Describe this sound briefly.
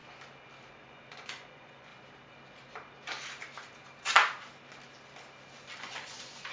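Scissors snipping through a vinyl decal sheet, with crinkling as the sheet is handled, in short scattered bursts.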